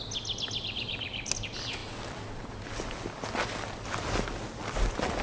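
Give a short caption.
Footsteps and rustling of clothing and gear on forest ground.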